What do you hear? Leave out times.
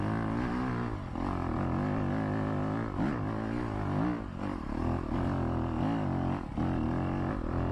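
The 2021 Yamaha YZ250FX's 250 cc four-stroke single-cylinder engine revving up and down while the dirt bike is ridden, its pitch rising and falling with the throttle. Occasional knocks and rattles from the bike come through.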